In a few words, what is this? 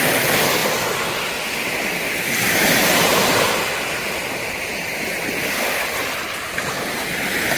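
lake waves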